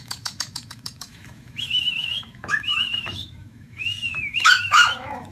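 Quick light tapping for about the first second, then three short high-pitched, wavering whistle-like squeaks, the last one the loudest.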